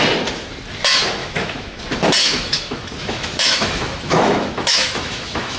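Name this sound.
sledgehammer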